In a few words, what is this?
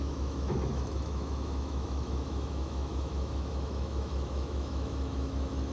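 tow truck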